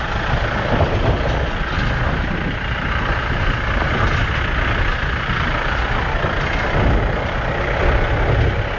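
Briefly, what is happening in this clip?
A vehicle on the move.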